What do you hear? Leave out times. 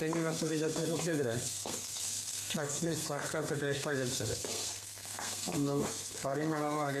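Green chillies sizzling as they fry in hot oil in a pan, being stirred.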